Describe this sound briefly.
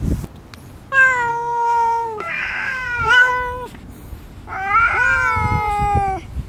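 A white-and-tabby female cat giving long, wavering threat yowls, four calls in all, with a short hiss-like rasp between the first two. It is a warning at a rival cat that has come close.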